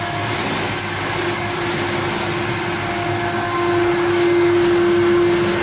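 1982 Hitachi CV-7405 Stowaway Mk1 cylinder vacuum cleaner running while vacuuming carpet: a steady motor hum over the rush of suction, a little louder near the end.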